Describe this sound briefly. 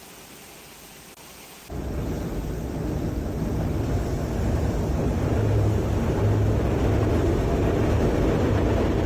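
A steady rush of falling water and spray.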